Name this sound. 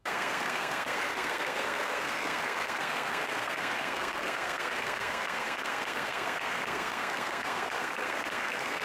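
applause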